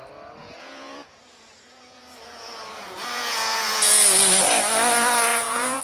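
Rally car engine at speed: a car heard from afar, then a Ford Escort Mk2 rally car approaching flat out, its revs rising and dipping through gear changes, loudest as it passes close by, then the pitch falls away as it goes off.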